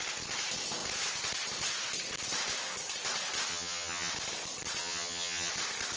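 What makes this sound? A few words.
firecracker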